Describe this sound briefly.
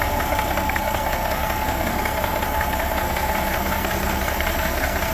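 Caterpillar 3406B inline-six diesel idling steadily, with a steady high whine over the firing pulses and a knock running through it: not a real deep knock, but definitely something not right. The customer took it for valvetrain knocking.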